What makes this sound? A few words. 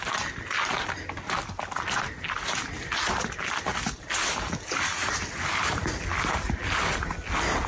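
footsteps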